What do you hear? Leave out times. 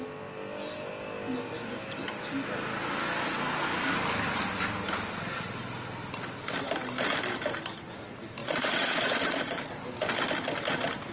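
Sewing machine stitching fabric in long runs, its speed rising and easing off.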